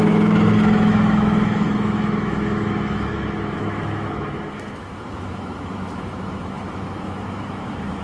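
A Lamborghini Huracán's V10 engine running loud and steady as the car pulls away, fading over about five seconds. After that, only steady road traffic noise remains.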